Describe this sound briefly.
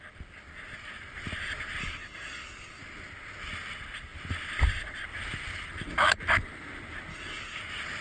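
Steady hiss of snow under a rider sliding and carving down a powder run, with wind buffeting the microphone.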